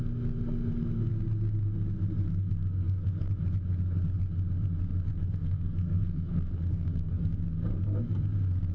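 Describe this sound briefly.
BMW E30 M3's engine heard from inside the cabin, running hard at sustained high revs on track. The pitch holds steady.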